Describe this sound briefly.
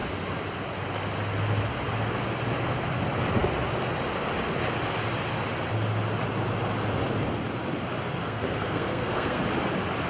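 A cargo ship side-launched off its slipway into the water.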